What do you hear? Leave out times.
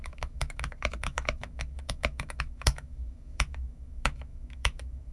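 Typing on a Zuoya GMK81 75% mechanical keyboard with its stock Gateron Milky Yellow linear switches and PBT dye-sub Cherry-profile keycaps.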